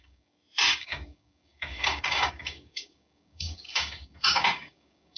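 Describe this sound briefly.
Screws being taken out of a TV's backlight assembly by hand: a series of short clicks, scrapes and rattles.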